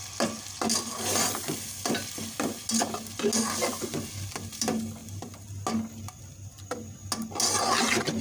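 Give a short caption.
Metal slotted spatula stirring chopped tomatoes and onions frying in oil in a metal pot.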